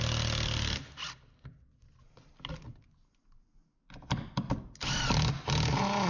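Milwaukee M18 Fuel impact driver running in bursts as it backs screws out of a wooden strip on the wall. There is a long loud run at the start, short runs and clicks in the middle, and another longer run near the end.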